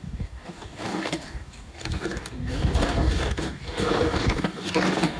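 Hard plastic wheels of a toddler's ride-on toy car scraping and grinding through sand as it is pushed along, starting about half a second in, with a small child's voice mixed in.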